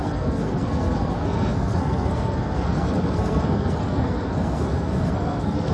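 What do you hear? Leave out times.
Inside a moving vehicle: a steady rumble of engine and road noise.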